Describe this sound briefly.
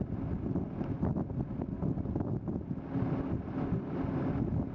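Wind buffeting the camera microphone: an uneven low rumble that rises and falls in gusts.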